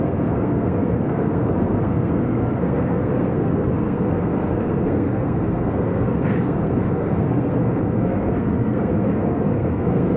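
Steady cabin roar of an Airbus A320-family jet airliner in cruise, engine and airflow noise heard from inside the cabin, heaviest in the low range. A brief faint click comes about six and a half seconds in.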